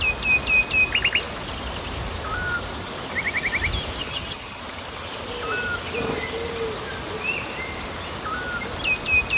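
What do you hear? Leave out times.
Rainforest birds calling over a steady hiss.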